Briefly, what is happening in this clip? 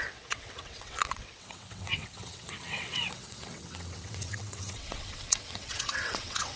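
Eating masala-cooked crab: scattered sharp cracks and crunches of shell, with slurping and lip-smacking as meat is sucked out of the legs.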